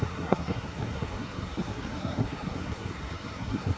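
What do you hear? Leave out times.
2008 Ford F-550's Power Stroke V8 turbo diesel idling steadily, with irregular low buffeting on the microphone over most of the stretch.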